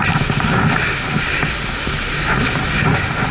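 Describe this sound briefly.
Skis swishing and sliding through sticky snow on a downhill run, with a low rumble and scattered sharp clicks.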